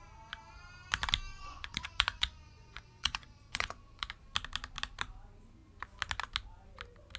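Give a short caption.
Typing on a mechanical keyboard with Gateron Oil King v2 linear switches: runs of quick keystrokes in bursts, with short pauses between them.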